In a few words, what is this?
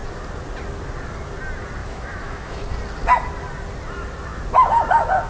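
animal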